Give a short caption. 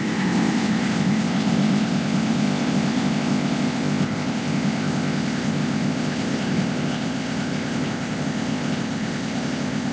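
Piper Warrior's four-cylinder Lycoming engine and propeller droning steadily in cruise, heard inside the cabin.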